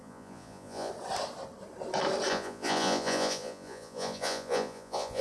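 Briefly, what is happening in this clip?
Plastic valve from an FX5 aquarium canister filter knocking and scraping on a laminate floor as a cat paws, rolls against and mouths it: irregular clicks and short scrapes.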